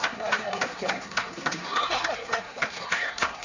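A small audience clapping by hand, the separate claps plainly heard, several a second, with voices mixed in.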